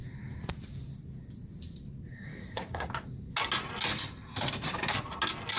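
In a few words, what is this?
vending machine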